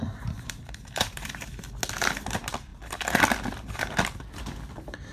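A 2019 Topps Heritage baseball card pack wrapper being torn open and crinkled by hand: an irregular run of crackling, busiest through the middle.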